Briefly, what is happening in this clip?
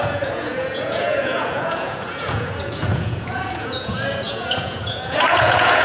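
Basketball game sound in a gymnasium: a ball dribbled on the hardwood court, sneakers squeaking, and voices from players and spectators.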